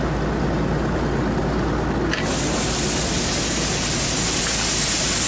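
Six-cylinder Perkins P6 diesel of an Allis-Chalmers Gleaner A combine running steadily. About two seconds in, a click as the unloading auger takes up, then a steady hiss of grain pouring out of the auger joins the engine.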